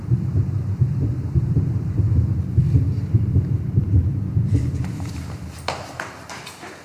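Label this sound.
rumble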